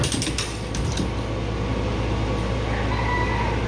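A few light metallic clicks from a Cook's Cat Claw bandsaw blade setter being worked by hand as the blade's teeth are set, bunched together in the first half-second with one more about a second in, over a steady low hum.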